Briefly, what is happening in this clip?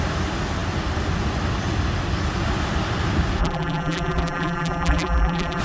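Ocean surf breaking and washing up a sandy beach, a steady rushing wash with wind rumbling on the microphone.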